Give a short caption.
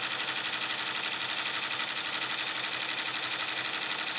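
Embroidery machine stitching at a steady pace: a continuous, even mechanical running sound from the needle drive.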